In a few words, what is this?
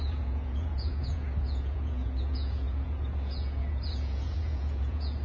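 songbird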